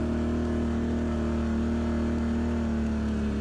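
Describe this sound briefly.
Can-Am ATV engine running under steady throttle, its pitch dipping briefly a few times as the throttle eases and picks up again, while the tyres churn through muddy water.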